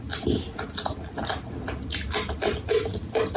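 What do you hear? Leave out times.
Close-miked chewing of chicken curry and rice: a steady run of soft wet chews, lip smacks and small mouth clicks.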